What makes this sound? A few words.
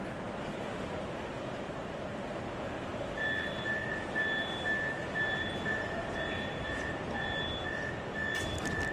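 metro door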